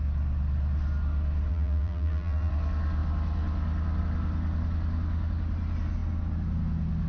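1977 Ford F-150 pickup being driven, heard from inside the cab: a steady low engine drone.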